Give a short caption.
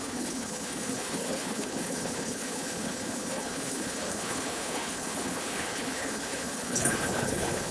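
Pork belly and pork neck sizzling steadily on a tabletop barbecue grill.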